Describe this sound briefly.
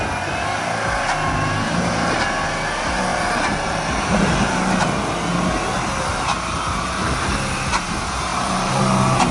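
Mahindra Thar's engine revving hard under load in low-range four-wheel drive as the stuck vehicle tries to drive itself out of deep mud.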